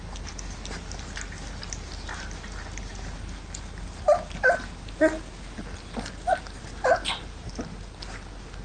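Young puppies whimpering and yipping: about seven short, high-pitched whines in quick succession starting a little before the middle, the first three the loudest.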